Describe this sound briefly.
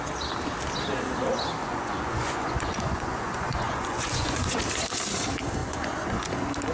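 Hands rummaging through a car's under-dash wiring harness: wires rustling, with a few sharp clicks of plastic connectors, over steady background noise.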